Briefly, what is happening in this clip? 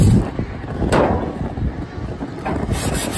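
Hand rubbing on a car's sheet-metal roof with a folded abrasive sheet, quick repeated strokes scrubbing off paint softened by a gas torch.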